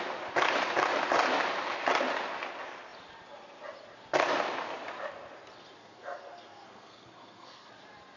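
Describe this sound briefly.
Gunfire echoing across a neighbourhood.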